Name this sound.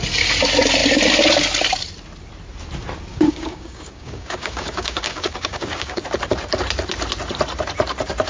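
liquid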